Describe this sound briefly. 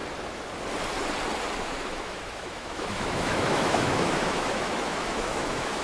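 Ocean surf: waves breaking and washing over rocks.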